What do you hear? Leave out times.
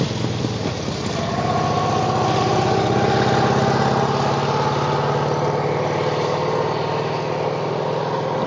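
Brough Superior SS80 side-valve V-twin being kick-started: a few sharp kicks.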